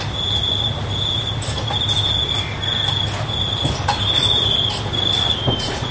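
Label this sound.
insect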